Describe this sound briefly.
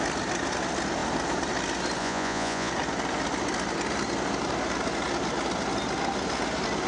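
Loud, steady engine or machinery running.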